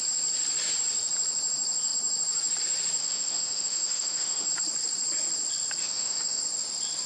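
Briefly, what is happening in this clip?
Steady, high-pitched chorus of insects droning without pause.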